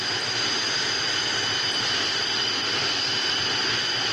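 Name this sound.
jet engine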